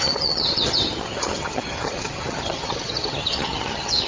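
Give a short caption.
Songbirds singing quietly in short runs of quick high notes.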